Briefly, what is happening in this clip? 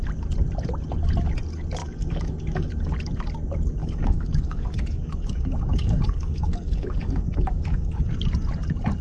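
Water sloshing and splashing against the side of a boat as a big redfish is held in it, with many small sharp splashes over a steady low rumble.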